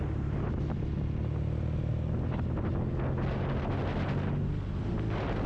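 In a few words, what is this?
motorcycle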